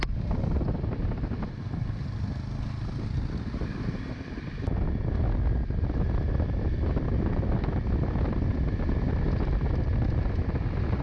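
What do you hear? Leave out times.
Motorcycle riding sound.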